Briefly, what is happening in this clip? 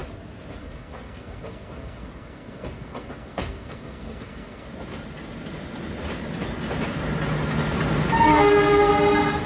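Clickety-clack of passenger-train wheels over rail joints.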